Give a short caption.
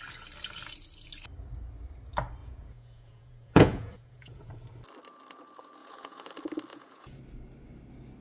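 A wooden spoon stirring chicken and liquid in a non-stick pan: wet sloshing and scraping with scattered knocks, over a low steady hum.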